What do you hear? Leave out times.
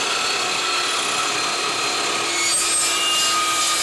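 Evolution S380CPS 15-inch dry-cut metal chop saw spinning up with a rising whine.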